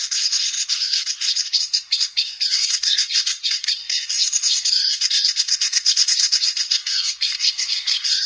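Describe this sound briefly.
Lure recording of small birds calling, played to draw small birds down for trapping: a dense, unbroken chatter of rapid, high, squeaky chirps that keeps on without pause.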